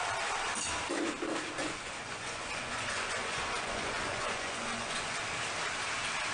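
Battery-powered Plarail toy trains running on plastic track: a steady whir and rattle from their small motors and gears, with faint ticking over the track joints. Two sharp clicks about half a second in.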